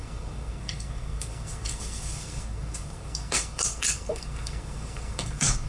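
A few short sharp clicks and taps from trading cards and their packaging being handled on a table: three quick ones a little past the middle, then two louder ones near the end, over a low steady hum.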